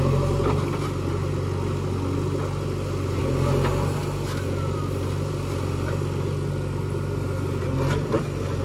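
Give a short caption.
JCB 3DX backhoe loader's four-cylinder diesel engine running steadily under load while the backhoe digs soil.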